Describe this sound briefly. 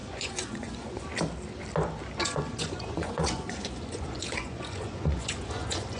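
Close-up eating sounds of two people eating rice and chicken curry by hand: wet chewing and mouth smacks, with irregular sharp clicks and squishes as fingers mix the rice on steel plates.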